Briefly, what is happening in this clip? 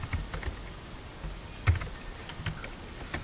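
Typing on a computer keyboard: irregular runs of key clicks throughout, with brief murmurs of a voice a couple of times.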